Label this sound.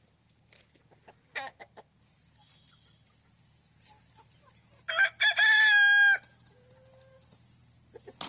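rooster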